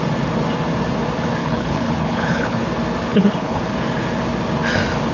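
Steady room hum with faint steady tones, broken about three seconds in by one short chuckle.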